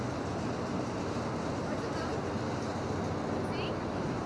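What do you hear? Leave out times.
Steady, loud mechanical rumble of tea-factory processing machinery running, with a low hum underneath.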